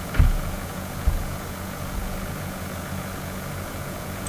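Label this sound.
keyboard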